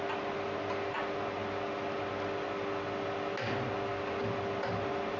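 A steady machine hum under a few light clicks and knocks as a CNC tool holder's arbor is pushed and seated into its pocket on the tool-changer turret. The loudest knock comes a little under three and a half seconds in.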